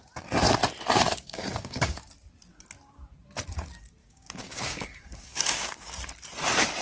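Shoes scuffing and crunching on gravel and dry leaf litter: an irregular run of crackling steps and shuffles.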